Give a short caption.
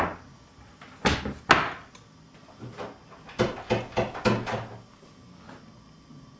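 A run of sharp knocks and bangs in three bursts.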